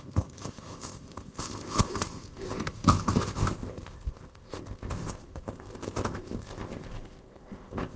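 Peacock bass splashing at the water's surface beside a boat while held in a lip-grip tool, with scattered sharp clicks and knocks at irregular intervals.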